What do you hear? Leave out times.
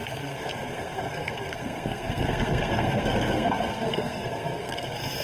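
Scuba regulator breathing heard underwater.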